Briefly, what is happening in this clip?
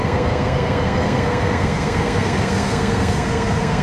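E5-series Shinkansen train passing at speed close by, a loud steady rush of wheels and air.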